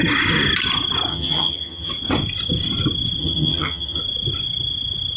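Crickets trilling: one steady, unbroken high note, with a few faint clicks, the clearest a little over two seconds in.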